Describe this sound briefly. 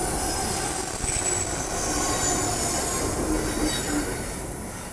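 Qube diesel freight train passing close by.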